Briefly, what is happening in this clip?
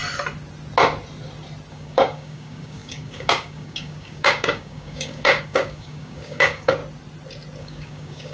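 Orange halves being juiced by hand on a plastic citrus juicer: about eight sharp plastic knocks and clatters, some in quick pairs, as the juicer and the fruit are set down and pressed on the reamer. After them come softer, quieter sounds of twisting and squeezing the orange.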